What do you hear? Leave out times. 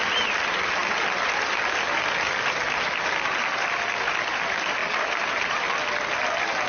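A crowd applauding steadily.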